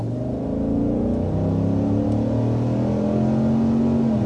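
The 6.2-litre V8 of a 2024 GMC Sierra Denali Ultimate at full-throttle acceleration, heard from inside the cabin. The engine note climbs in pitch, then dips about four seconds in as the 10-speed automatic shifts up.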